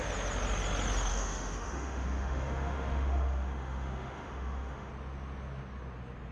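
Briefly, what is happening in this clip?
Street traffic noise: a steady low rumble of vehicles with a wavering high whine.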